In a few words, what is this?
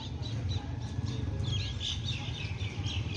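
motorcycle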